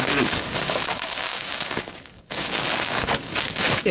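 Plastic bubble wrap crinkling and crackling as it is pulled and unwound by hand from a toy figure: a dense run of small crackles that breaks off for a moment about two and a half seconds in, then starts again.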